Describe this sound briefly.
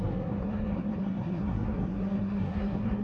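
Yamaha R15 motorcycle's single-cylinder four-stroke engine running under way.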